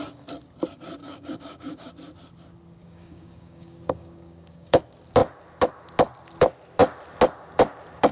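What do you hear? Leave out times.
Batoning kindling.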